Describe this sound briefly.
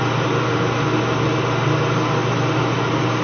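Steady ventilation hum.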